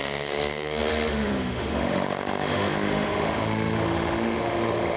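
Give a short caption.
A vehicle engine running under load, its pitch slowly rising.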